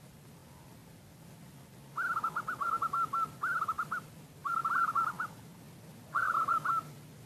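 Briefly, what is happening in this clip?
Female zebra dove (perkutut) calling.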